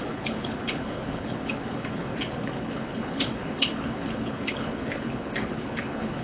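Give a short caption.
A person eating sauce-coated Korean seasoned fried chicken (yangnyeom chicken) with chopsticks: wet chewing with many small scattered clicks and smacks.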